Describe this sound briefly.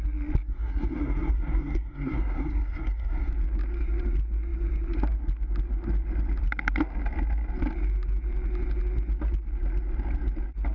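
Wind rush and rolling noise from a racing bicycle ridden fast, picked up by a camera mounted on the bike: a steady hum over a heavy low rumble, with many small rattles and clicks.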